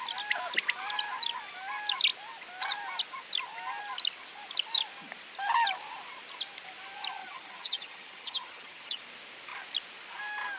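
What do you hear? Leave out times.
A group of common cranes calling.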